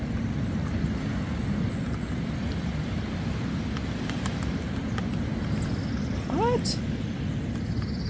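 Spoon stirring coffee in a camping mug, with a few faint clinks, over a steady low outdoor rumble. About six and a half seconds in, a single short animal call rises and falls in pitch.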